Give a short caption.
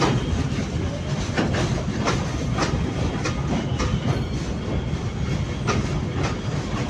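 Container freight train's wagons rolling past close by: a steady rumble with the wheels clacking irregularly over the rails.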